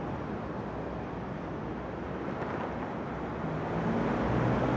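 Road traffic noise growing louder as a bus approaches, its low engine hum coming in about three and a half seconds in and swelling toward the end.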